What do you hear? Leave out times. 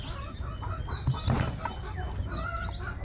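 Chickens clucking and calling.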